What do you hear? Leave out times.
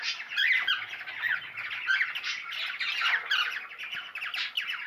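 A flock of cockatiels chattering and calling, with many short chirps and whistles overlapping.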